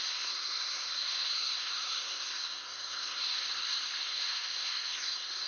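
Hand-held gas torch burning with a steady hiss and a thin high whistle, its flame heating the thin brass top tank of an old tractor radiator to solder pinholes.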